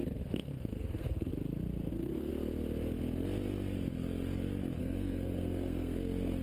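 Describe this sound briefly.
KTM 530 XC-W's single-cylinder four-stroke dirt-bike engine running under constantly changing throttle, its pitch rising and falling as the bike is ridden over rough trail.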